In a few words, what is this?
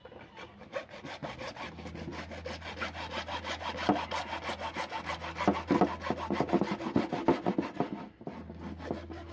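hacksaw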